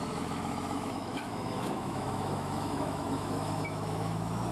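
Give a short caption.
Heavy loaded diesel lorries driving slowly past one after another on a rough road, their engines running with a low drone and their bodies giving many short knocks and rattles.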